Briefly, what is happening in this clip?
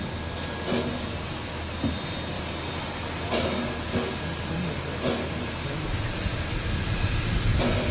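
Steam locomotive with a steady hiss of escaping steam.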